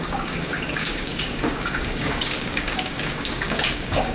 Escherange, France - Molvange schaft
Below the Molvange schaft. It's raining hard inside, we are prepairing ourselves to climb it without clothes, as it's wet.
30 October 2016, 20:00